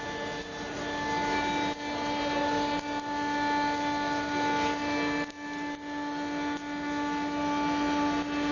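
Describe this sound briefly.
Panasonic robotic arc welder laying a weld bead on a steel excavator arm: a steady crackling, hissing arc with a steady buzzing tone underneath.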